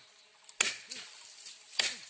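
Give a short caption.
Machete chopping into a tree trunk.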